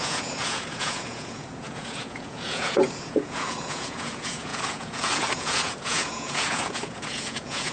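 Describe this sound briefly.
A ball-peen hammer tapping the brass pins of a wooden knife handle.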